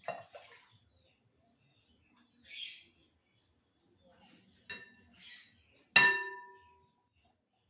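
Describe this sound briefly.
Glass bowl clinking as pudding batter is poured and scraped from one glass bowl into a larger one: a few light knocks and soft swishes.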